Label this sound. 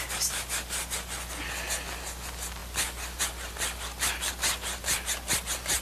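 paintbrush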